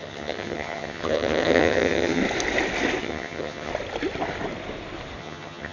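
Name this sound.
waves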